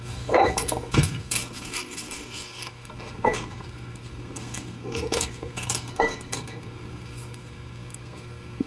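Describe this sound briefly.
Long steel feeler gauge blades clinking and scraping against the aluminium case and rotors of a 6-71 Roots blower as they are slid in to measure rotor-tip-to-case-wall side clearance. The sound comes in irregular clusters of light metallic clicks and taps, a few ringing briefly, with quiet stretches between.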